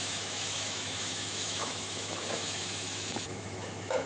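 Tomato paste and spice masala sizzling in hot oil in a wok, stirred with a slotted spoon. The sizzle drops away suddenly about three and a half seconds in.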